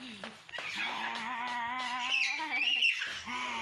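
A toddler's wordless vocalizing: one long drawn-out sound held on a steady pitch, then a shorter one near the end.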